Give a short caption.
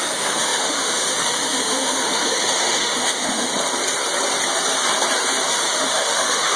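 Underground cave waterfall: water pouring down and splashing onto rock, a steady unbroken rush of water.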